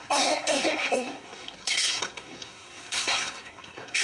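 Metal spatula stirring a thick curry in a kadhai (wok), scraping across the pan in about four separate strokes.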